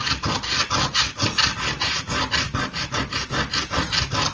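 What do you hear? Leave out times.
Scratch-off lottery ticket being scratched.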